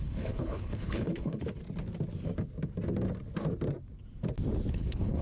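A redfish thrashing inside a plastic kayak cooler while its lid is held shut: a rapid, irregular run of thumps and knocks, thinning out near the end.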